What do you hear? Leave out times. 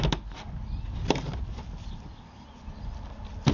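Chef's knife slicing yellow squash and zucchini on a plastic cutting board.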